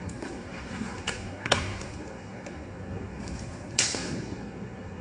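Drinking from a plastic water bottle: a few sharp clicks and crinkles of the thin plastic, the loudest about four seconds in.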